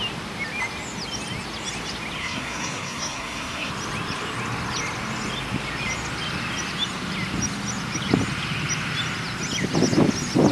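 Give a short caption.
Diesel locomotive engine humming low and steady as it creeps slowly on rough track, with birds chirping throughout.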